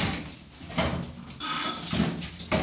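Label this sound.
hand truck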